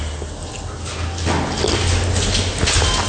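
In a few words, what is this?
book pages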